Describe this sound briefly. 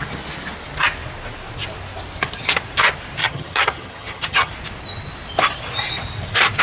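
Footsteps and knocks of a woman in sandals crossing a concrete yard and setting down a loaded woven basket, over a steady high insect drone.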